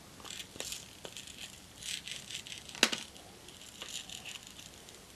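Light rattling and scattered small clicks as a spectacle repair kit of tiny screws, nose pads and tweezers is handled, with one sharper click about three seconds in.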